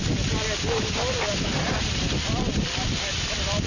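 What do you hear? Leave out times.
Wind buffeting the microphone, with handling noise.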